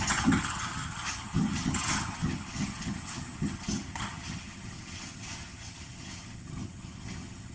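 Scattered thumps, knocks and rustling as toys and a fabric mat are handled on a hard floor during play with a cat, with a sharp thump right at the start. The knocks thin out about halfway through, leaving a faint steady room background.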